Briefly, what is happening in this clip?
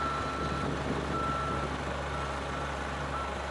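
Caterpillar 216B skid steer's diesel engine running steadily as the machine drives and turns.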